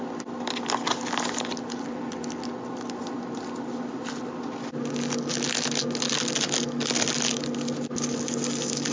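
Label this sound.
packaging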